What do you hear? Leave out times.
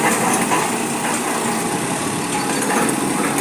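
Two forklift engines running steadily while the forklifts lift a large steel ship panel, with scattered knocks throughout.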